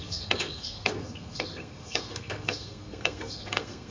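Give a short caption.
Thin trailer sheet-metal skin being bent back and forth by hand, giving irregular clicks, crinkles and short high squeaks as it fatigues and tears along a knife-scored line.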